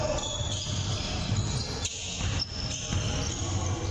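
Basketball being dribbled on a hardwood gym floor, with sneakers squeaking as players run, and two sharp knocks about two seconds in, half a second apart.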